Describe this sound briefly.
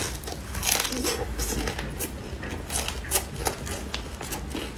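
Crispy fried shredded potato pancakes crunching and crackling as pieces are torn off by hand and chewed: an irregular run of sharp, dry crunches.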